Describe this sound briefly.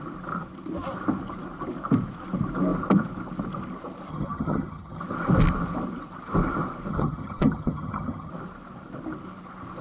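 Water sloshing and slapping against the float of an outrigger canoe under way through choppy water, over a steady rushing noise.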